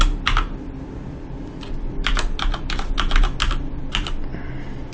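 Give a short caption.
Typing on a computer keyboard in short bursts of keystrokes.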